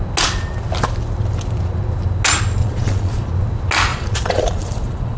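Sword blade slicing through a plastic bottle in test cuts: three short, sharp cracks, the loudest about three and a half seconds in, with fainter clicks of the cut pieces after them.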